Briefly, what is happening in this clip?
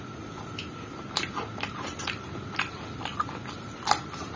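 Close-up chewing and mouth sounds of someone eating egg macaroni pasta, with scattered clicks of a metal spoon scraping and tapping a plate.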